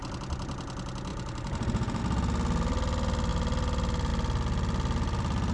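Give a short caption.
Small four-stroke outboard motor, a Tohatsu-built Mercury F3.5, running at low throttle.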